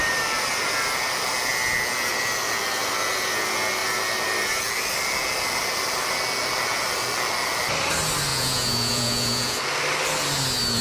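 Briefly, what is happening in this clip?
Corded angle grinder grinding a steel bracket stump, throwing sparks. The motor's high whine dips in pitch each time the disc bites into the metal and rises again as it is eased off.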